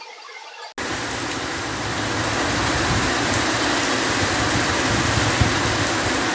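Heavy rain falling steadily on a street: a loud, even hiss that cuts in suddenly about half a second in, after a faint start.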